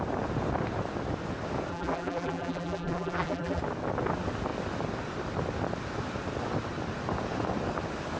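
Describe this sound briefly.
Surf breaking and washing up over a pebble beach, with wind buffeting the microphone in a steady low rumble.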